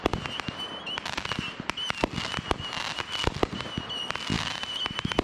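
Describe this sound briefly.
Consumer aerial firework cakes firing in quick succession: a dense string of launch thumps, bangs and crackling star bursts. A steady high-pitched whine runs faintly underneath.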